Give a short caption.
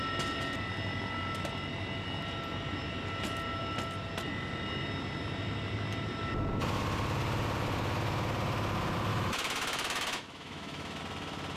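GAU-21 .50-caliber machine guns firing from a CH-53E Super Stallion in flight, over the helicopter's steady whine.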